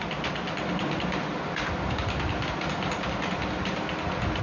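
Rapid typing on a computer keyboard: a quick, irregular run of keystroke clicks, one louder than the rest a little under two seconds in, over a steady low hum.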